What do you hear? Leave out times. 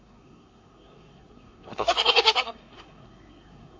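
Goat kids bleating.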